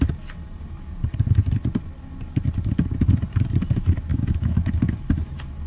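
Typing on a computer keyboard: a quick, uneven run of key clicks with dull thumps through the desk, over a steady low hum.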